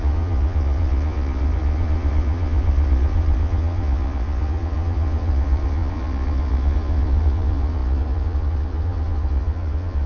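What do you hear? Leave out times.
Volkswagen Type 2 bus's air-cooled flat-four engine idling steadily with a constant low rumble.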